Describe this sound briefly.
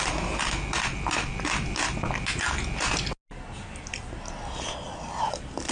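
Close-miked eating of jelly from test tubes: dense, rapid crunching, biting and wet mouth sounds.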